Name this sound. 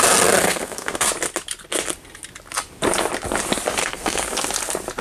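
plastic sheeting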